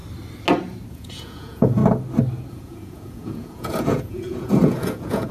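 Handling noises of a camera moved about inside a car's sheet-metal cowl: a sharp click about half a second in, a few knocks a little later, then softer rubbing and knocking.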